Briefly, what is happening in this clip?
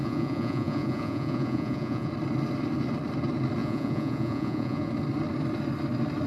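Old gasoline blowtorch burning steadily, its burner giving off a constant deep rushing noise.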